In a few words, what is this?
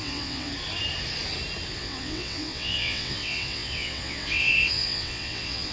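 insects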